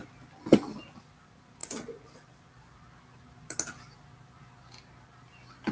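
Computer mouse clicking: about five sharp, separate clicks at irregular intervals over faint room tone, the loudest about half a second in.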